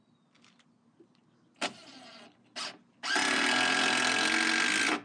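A handheld cordless power tool's motor is triggered twice in short bursts, then held on steadily for about two seconds, then triggered again near the end.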